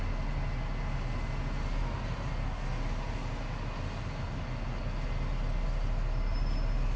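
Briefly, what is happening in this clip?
Diesel engine of a Wright-bodied DAF double-decker bus running steadily, heard from inside the driver's cab.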